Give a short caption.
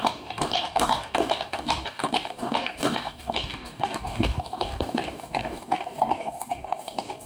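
A dog lapping and licking a puppuccino of whipped cream from a ceramic bowl.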